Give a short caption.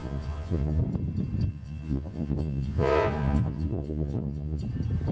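Air horn of CSX EMD GP40-3 diesel locomotive 6520 sounding for a grade crossing as it approaches: long, short, long, short, long blasts.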